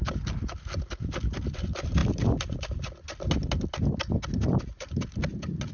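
Seashell paste being stirred and scraped by hand in a metal pan, a fast irregular run of scraping clicks.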